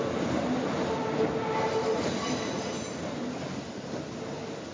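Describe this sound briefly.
JR Keihin-Tohoku Line E233-series electric train passing: wheels rumbling on the rails with a held whine.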